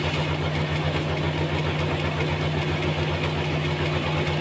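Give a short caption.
Large band sawmill running steadily, its blade sawing lengthwise through a big trembesi (rain tree) log: a constant machine hum with a bright hiss of the cut.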